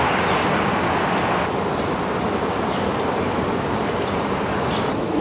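Steady buzzing of a honeybee colony over an open hive, with a few short high bird chirps, the clearest near the end.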